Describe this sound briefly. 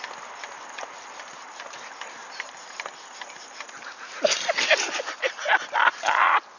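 A faint steady hiss with a few scattered clicks.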